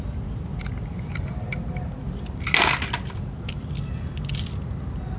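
Toy cars being handled over a tub of plastic balls: light clicks and knocks, and one loud clatter about two and a half seconds in, over a steady low hum.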